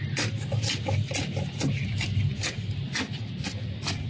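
A hand tool jabbing down into potting soil and kitchen scraps, giving a steady run of sharp clicks about two a second.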